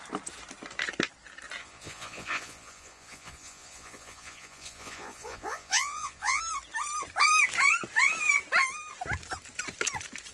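A white baekgu puppy whining: from about halfway through comes a quick run of a dozen or so short cries, each rising and falling in pitch. Before that there is light scuffling and clicking of paws on the floor.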